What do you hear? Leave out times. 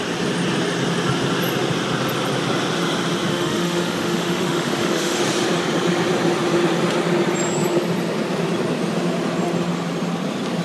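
Ringling Bros. circus train passenger cars rolling slowly through a road grade crossing: a steady rumble with a constant low hum.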